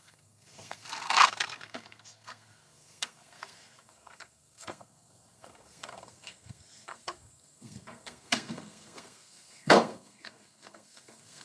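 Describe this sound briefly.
Clothes being stuffed into the drum of a front-loading tumble dryer.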